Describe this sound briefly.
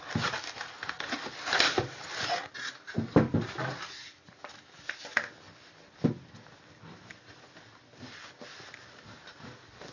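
Packaging being handled during an unboxing: a cardboard box is opened and a camera housing is lifted out of its soft white wrapping, giving irregular rustling and crinkling with scattered clicks and taps.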